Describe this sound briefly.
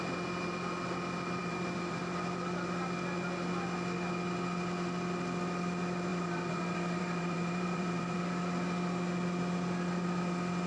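Rice husk grinding machine and its cyclone air system running under power: a loud, steady machine hum with several fixed tones over an even rushing noise.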